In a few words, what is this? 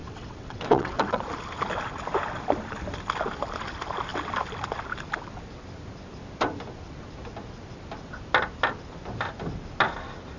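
fish splashing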